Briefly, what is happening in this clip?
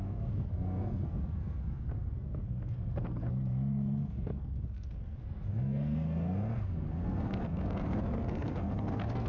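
Twin-turbo Nissan 350Z's V6 engine being driven hard, its pitch climbing under acceleration.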